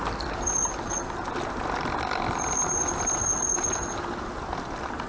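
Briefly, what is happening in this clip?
Footsteps on cobblestones over a steady outdoor background hiss.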